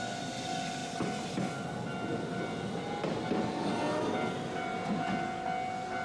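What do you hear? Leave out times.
Hiroshima Electric Railway (Hiroden) tram passing over a level crossing, its wheels clacking over the rail joints in pairs several times. A steady level-crossing warning signal sounds throughout.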